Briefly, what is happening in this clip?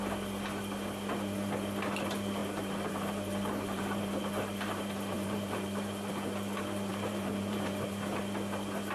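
Aldi front-load washing machine: a click.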